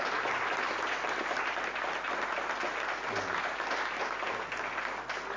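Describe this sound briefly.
Audience applauding.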